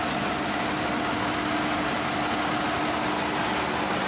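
Fire engine's diesel engine running steadily while it pumps water, a constant drone with a steady hum.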